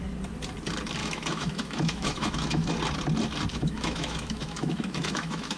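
Plastic wrapping crinkling and rustling as hands tear pieces off a brick of cream cheese, with a few soft knocks against a glass bowl.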